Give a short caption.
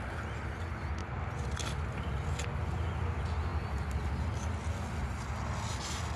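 Mussels cooking directly on live charcoal: a steady hiss over a low rumble.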